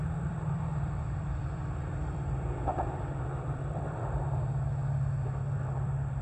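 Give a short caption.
Wind rumbling on the microphone.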